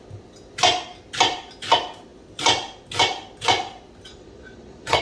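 Kitchen knife chopping onion on a cutting board: seven sharp knocks, about two a second, with a pause before the last one.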